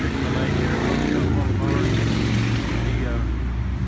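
Car engine running as a vehicle moves slowly past close by, a low rumble that grows louder through the second half.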